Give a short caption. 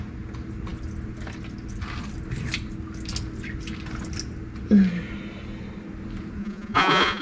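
CLR cleaner poured into the bottom of a dishwasher tub: faint liquid splashing and dripping.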